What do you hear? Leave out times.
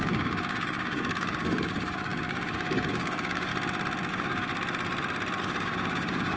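Single-cylinder diesel engine of a two-wheel walking tractor running steadily under load as it hauls a loaded trailer through mud.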